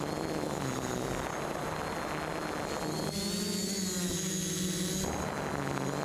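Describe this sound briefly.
FPV quadcopter's electric motors and propellers buzzing, heard from the craft's own camera, the pitch drifting up and down with the throttle.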